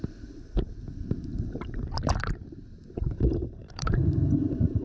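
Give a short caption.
Seawater gurgling and sloshing around a diver's camera in irregular surges.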